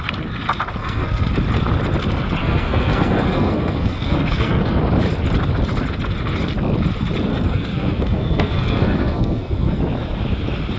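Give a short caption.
Wind rumbling on the microphone of a mountain bike riding down dry dirt singletrack, mixed with the rolling noise of the knobby tyres on the dirt and a few brief clicks and knocks from the bike.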